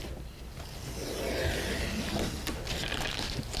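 Tape being peeled off the border of a watercolor on Mitz Terraskin paper: a rasping, tearing peel that grows louder about a second in, with a few sharp clicks near the end.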